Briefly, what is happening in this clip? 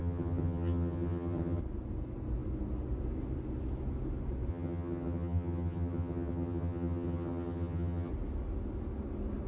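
Steady in-cabin noise of a Daihatsu Gran Max van cruising on a highway: a low rumble of engine and tyre/road noise with no change in pace.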